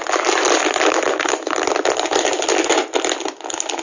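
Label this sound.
plastic bag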